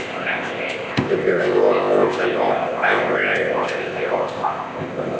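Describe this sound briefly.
Indistinct chatter of several voices echoing in a large hall, with scattered light clicks and knocks.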